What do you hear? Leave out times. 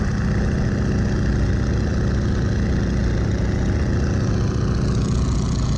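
1941 Boeing Stearman biplane's radial engine running steadily in cruise, a loud even drone with a rush of wind over the open cockpit.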